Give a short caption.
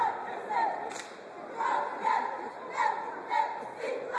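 A group of college cheerleaders chanting a cheer in unison, short shouted phrases in a steady rhythm with sharp claps.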